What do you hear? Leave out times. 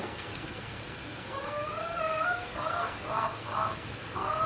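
Poultry calling.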